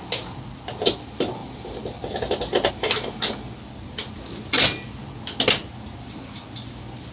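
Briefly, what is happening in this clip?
Irregular clicks and light knocks of a laser-printer fuser assembly's plastic housing and parts being handled.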